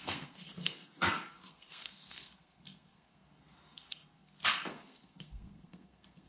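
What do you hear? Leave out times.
Small plastic parts of a Revox B77 toggle switch clicking and rattling in the fingers as they are worked together, in irregular light clicks.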